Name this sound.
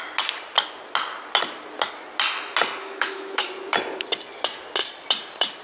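axe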